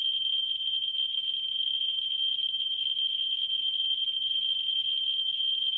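Ludlum Model 3 survey meter's audio speaker, fed by a 44-9 pancake Geiger probe held about an inch from uranium ore (torbernite with kasolite), its counts run together into a steady high-pitched tone. This is the sign of a very high count rate, about 220,000 counts per minute.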